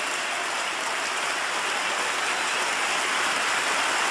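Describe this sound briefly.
A large crowd applauding steadily, a dense unbroken sound of many hands clapping at once.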